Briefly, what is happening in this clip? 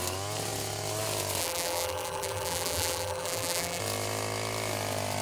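Gas-powered brush cutter running at high revs, its engine pitch rising and dipping as the blade bites into tall grass and weeds.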